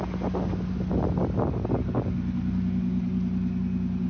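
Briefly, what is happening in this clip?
Lexus SC300's 2JZ-GE inline-six running steadily at idle, soon after a cold start.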